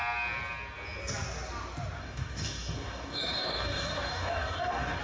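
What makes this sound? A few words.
basketball game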